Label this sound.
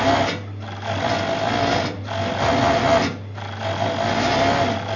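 overlocker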